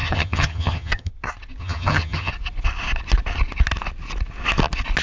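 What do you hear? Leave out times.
Wind buffeting the microphone and choppy lake water slapping against a small aluminum boat's hull: an uneven, continuous rumble and splashing.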